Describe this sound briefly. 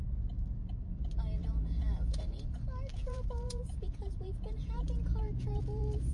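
Car being driven, heard from inside the cabin: a steady low rumble of engine and road noise.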